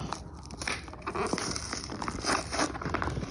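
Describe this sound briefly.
Toy packaging being torn and pried open: plastic blister and cardboard crinkling and tearing, with many irregular sharp clicks and crackles.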